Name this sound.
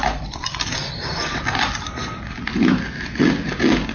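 ice crunching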